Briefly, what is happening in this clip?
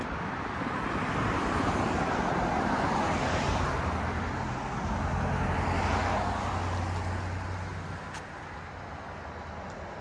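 Cars passing along the street, one after the other.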